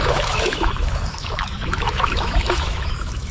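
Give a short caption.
Canoe paddles dipping and pulling through river water, with irregular splashes and drips off the blades, over a steady low rumble.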